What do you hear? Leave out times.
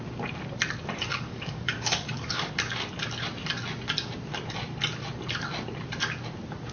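Close-miked chewing of crisp cucumber.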